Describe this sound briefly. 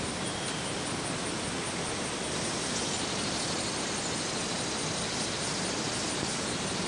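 Steady outdoor background hiss under a faint, constant high-pitched whine.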